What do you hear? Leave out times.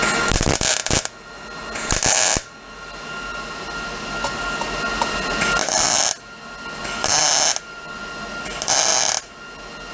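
MIG welder laying short tack welds on a chrome headlight bucket, turned up a little hotter.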